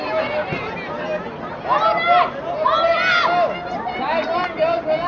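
Several voices shouting and calling out across an open playing field, overlapping one another, with a few long, high calls loudest from about one and a half to three and a half seconds in.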